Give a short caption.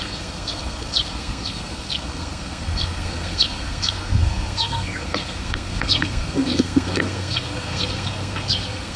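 Birds chirping.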